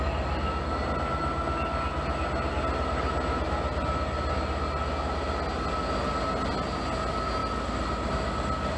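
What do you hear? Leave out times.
A diesel-hauled passenger train moving along a station platform, its wheels giving a steady high squeal over the low rumble of the locomotive.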